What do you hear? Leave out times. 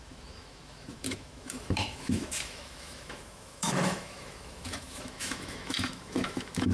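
Plastic housing parts of a DeWalt DCD796 cordless drill handled and set down on a wooden tabletop: irregular clicks, taps and knocks, with a few louder clatters.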